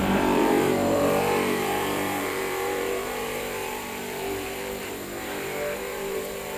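Electric knapsack sprayer's pump motor humming steadily while disinfectant is misted from the wand, loudest in the first couple of seconds.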